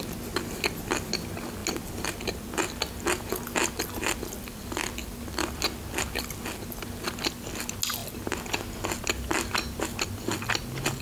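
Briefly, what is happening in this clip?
Close-up chewing of a crunchy vegetable salad: a steady run of short, crisp crunches and wet mouth clicks.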